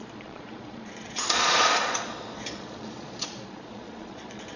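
A DC TIG welding arc striking about one and a half seconds in, with a loud hiss for about half a second that settles to a steady, quieter hiss as it heats the centre of a rust-seized broken steel bolt. A single sharp click comes about three and a half seconds in.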